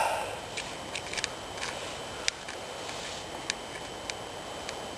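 Hands tying a snare line onto a stick: a few small, scattered clicks and handling rustles over a steady hiss.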